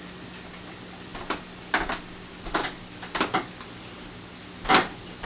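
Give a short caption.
Scattered sharp clicks and knocks from a hand working the switches on a plastic control box and handling the LED light fixture, about nine in all.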